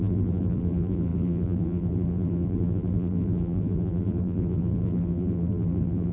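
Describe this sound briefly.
Cabin noise of a Boeing 737-800 moving along the ground, heard inside the cabin over the wing: a loud, steady rumble of its CFM56-7B engines and the airframe, with no rise or fall.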